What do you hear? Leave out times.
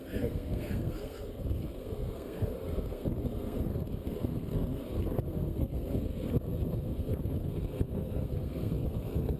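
Wind buffeting the microphone of a camera on a mountain bike running fast down a tarmac lane.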